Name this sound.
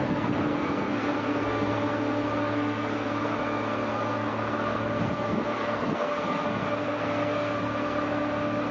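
motor grader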